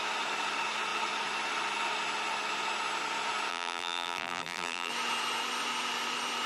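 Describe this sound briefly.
Sujata mixer grinder's motor running at full speed, blending a smoothie in its jar.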